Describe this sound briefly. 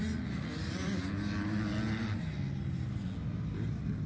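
Several dirt bike engines running and revving as the bikes ride around a dirt track, the engine pitch rising and falling with the throttle.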